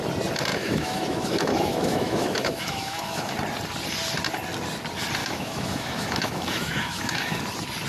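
Mountain bike being ridden uphill over rough ground: a steady rattle and creak from the bike, with sharp irregular clicks about once a second and a louder rattle about one and a half seconds in.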